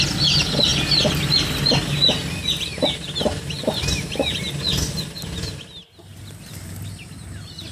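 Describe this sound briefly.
Chickens clucking and chicks peeping.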